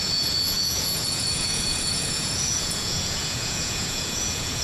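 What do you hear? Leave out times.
Insects chirping.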